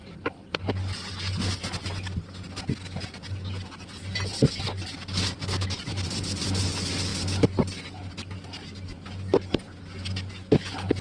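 Cloth rubbing and wiping on a cast iron level frame, in two scratchy stretches, with a scatter of sharp knocks and clicks as the frame is handled and set down on the bench, the loudest near the end. A low steady hum runs underneath most of the time.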